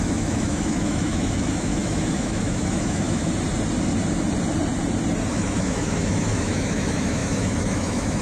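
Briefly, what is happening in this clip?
Steady, even outdoor rushing noise of wind and water, with no distinct events.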